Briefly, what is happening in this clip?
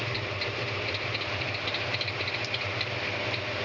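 Hoover 200M top-loading washing machine spinning its empty drum on a dry run: a steady motor hum with faint, irregular light ticks.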